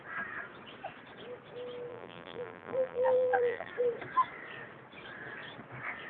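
A dove cooing, soft low calls in a short-long-short phrase around the middle, with other birds calling faintly higher up.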